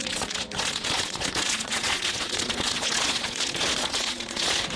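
Clear plastic wrapper of a small packaged cake crinkling and rustling as it is pulled open by hand.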